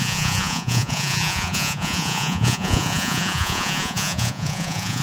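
Several motorcycles riding together at close range, their engines running steadily with road noise.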